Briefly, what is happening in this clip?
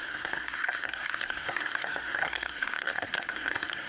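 Heavy rain falling on a wet road, a dense steady crackle of drops striking close by, with traffic going past on the wet street.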